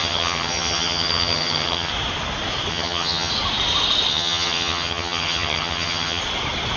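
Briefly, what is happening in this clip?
Rainforest ambience.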